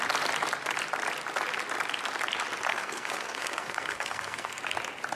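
Members of parliament applauding: many hands clapping together, stopping fairly sharply just before the end.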